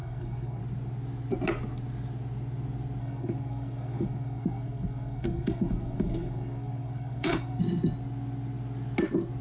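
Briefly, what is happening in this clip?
Metal transmission parts, a clutch drum and piston, knocking and clinking against a turned aluminium piston-installer ring and the metal bench as they are handled.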